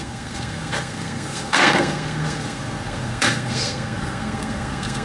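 A loud thud about one and a half seconds in and a sharper click a second and a half later, over a low steady hum.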